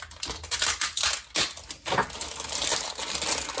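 Clear plastic kit bag crinkling and rustling as it is handled and opened to take out a plastic sprue, with irregular sharp crackles, the sharpest about one and a half seconds in.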